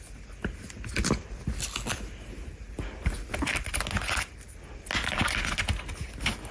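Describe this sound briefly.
Hands handling a phone box and its contents: cardboard and paper rustling.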